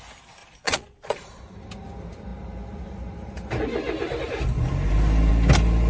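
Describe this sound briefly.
Sounds of settling into a car.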